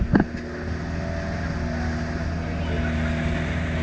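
Engine of a moving outrigger boat running at a steady pitch. There are a couple of brief knocks right at the start.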